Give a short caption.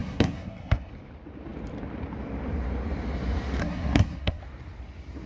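Aerial firework shells bursting: an irregular run of sharp bangs, about twenty in all.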